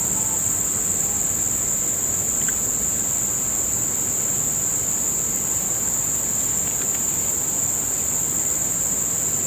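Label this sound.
insects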